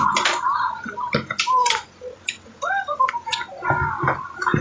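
Scattered sharp clicks and taps of food and paper wrapping being handled at a meal table, with a few short high-pitched vocal sounds in between.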